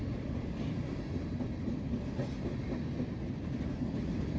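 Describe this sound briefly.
Norfolk Southern covered hopper cars rolling past close by: a steady, loud rumble of steel wheels on the rails, with scattered clicks of wheels crossing rail joints.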